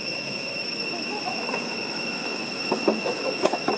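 Steady high-pitched drone of insects, with a short cluster of knocks and rustles about three seconds in.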